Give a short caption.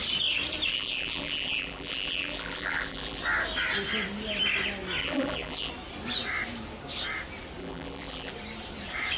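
Small songbirds chirping and twittering, with many short overlapping chirps and several runs of rapid trills.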